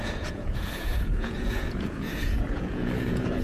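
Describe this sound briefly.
Voices of people talking around the camera, words not clear, over a low rumble of wind buffeting the microphone.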